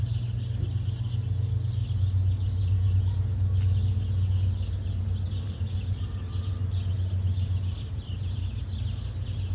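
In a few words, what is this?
birds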